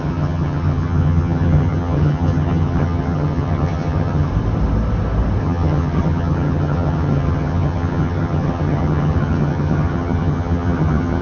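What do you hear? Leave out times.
Chichibu Railway electric train running along the line, heard from inside the front car behind the cab: a steady rumble of wheels on rail, with a faint motor whine that slowly rises in pitch as the train gathers speed.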